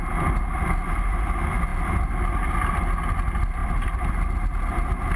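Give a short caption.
Steady wind rush buffeting a GoPro's microphone as a bicycle descends a mountain road at speed, a constant roar with a low rumble.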